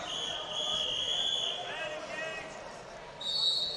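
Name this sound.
whistle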